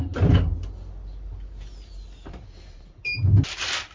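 Manual clamshell heat press being clamped shut: a heavy clunk, then a second one half a second later. Near the end the press's timer beeps briefly, the press opens with a thump, and parchment paper rustles as it is lifted off the shirt.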